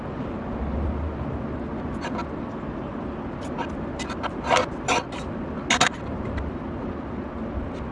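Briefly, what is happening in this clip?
Short clicks and knocks of steel plates and a steel square being handled and set down on a bench, over a steady background of street traffic.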